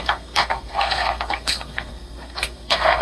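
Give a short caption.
Metal chopsticks clicking against a plastic side-dish tray.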